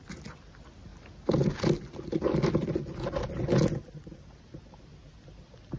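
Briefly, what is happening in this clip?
Hamster gnawing at a peanut shell.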